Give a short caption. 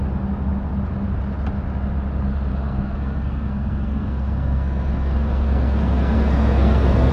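Loaded Western Star logging trucks' diesel engines and tyres passing on a highway with other traffic.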